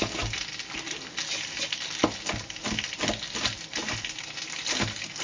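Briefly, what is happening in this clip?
Kitchen knife chopping hot chili peppers on a cutting board.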